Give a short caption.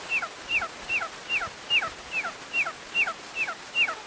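A bird calling over and over.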